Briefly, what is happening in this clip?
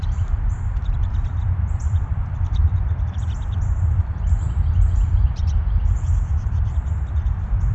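A flock of pine siskins chirping and twittering, many short high calls in quick succession, over a steady low rumble.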